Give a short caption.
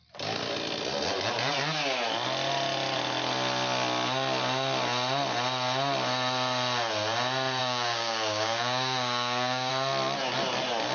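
Stihl two-stroke chainsaw cutting into a wooden log, making roughing cuts for a carving.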